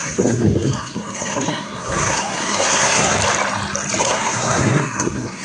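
Shallow water rippling and trickling over rocks in a steady wash.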